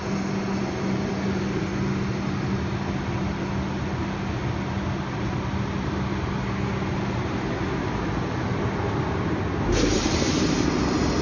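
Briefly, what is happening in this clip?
ED75 electric locomotive standing by the platform, giving off a steady electrical hum.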